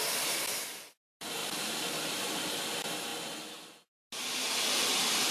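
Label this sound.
steam locomotive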